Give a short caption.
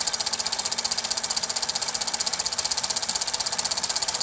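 Super 8 film projector running.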